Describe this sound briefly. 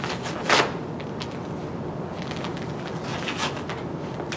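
Adhesive tape being handled: a paper release liner is peeled off and the tape is pressed and rubbed down onto foam.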